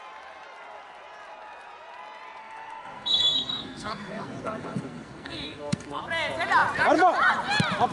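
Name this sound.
football match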